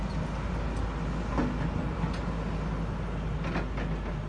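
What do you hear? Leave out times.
Diesel engines of a Hidromek 300 excavator and a Hidromek HMK 102S backhoe loader running steadily under load while digging and shaping a slope.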